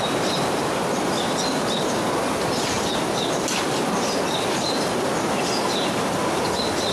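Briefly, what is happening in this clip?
Small birds chirping faintly and repeatedly in the background over a steady outdoor hiss.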